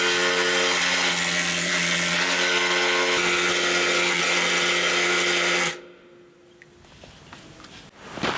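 Pneumatic needle gun hammering paint off a steel boat hull plate: a steady rapid buzzing rattle that cuts off abruptly about six seconds in.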